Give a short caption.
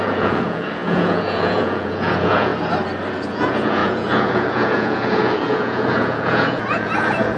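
People talking over the steady low drone of a propeller aircraft flying overhead.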